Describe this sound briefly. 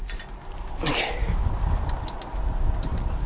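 A handful of sharp knocks and bumps on a fibreglass center-console boat, from a person moving about the deck and console, over a steady low rumble.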